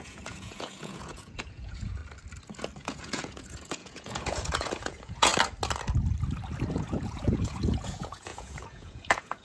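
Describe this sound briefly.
Pool water sloshing and splashing as a pool skimmer net is swept through it and lifted out, with hollow plastic eggs knocking together in the net.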